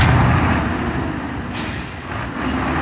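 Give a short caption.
Two dump trucks tipping their raised loads of earth, engines running steadily.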